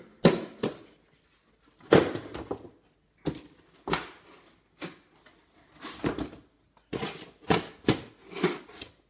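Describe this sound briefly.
A small cardboard shipping box being smashed, slammed down over and over.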